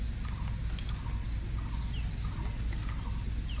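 Outdoor ambience: a steady low rumble with a few faint, short bird chirps and a thin steady high tone, and one soft click about a second in.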